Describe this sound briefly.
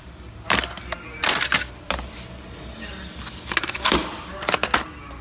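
Plastic containers and lids knocking and clacking together as they are picked up and handled: about ten sharp knocks at irregular intervals.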